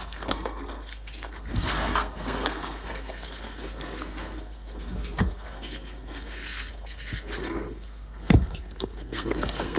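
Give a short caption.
Hands crushing pasted gym chalk blocks and squeezing soft, powdery chalk: irregular crunches and crumbling.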